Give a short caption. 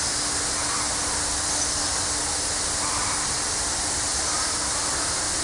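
Steady background hiss with a constant low hum and no distinct sounds standing out.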